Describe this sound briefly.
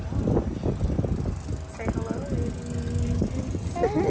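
Wind noise buffeting the microphone while riding in a moving open-sided shuttle cart.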